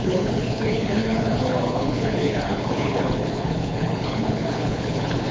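Restaurant dining-room hubbub: a steady background murmur of other diners' voices and room noise.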